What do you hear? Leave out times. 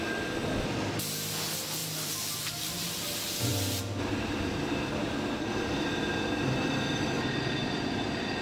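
Sectional warping machine running steadily as it winds yarn onto its drum.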